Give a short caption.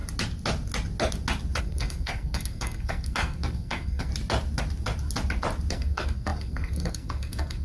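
Flatbread (roti) dough being slapped back and forth between two palms to shape it.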